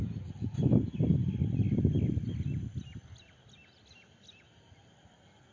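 Birds chirping in short, quick calls that fall in pitch, outdoors in the countryside. A louder low-pitched sound fills the first three seconds and then stops, leaving the chirps faint.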